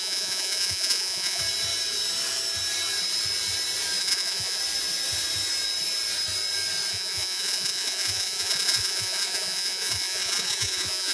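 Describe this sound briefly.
Walkera CB180Q electric RC helicopter's motor and rotors whining.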